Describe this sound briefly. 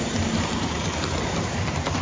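OO gauge model train running on the layout: the electric motor hums and the wheels rumble and clatter along the track.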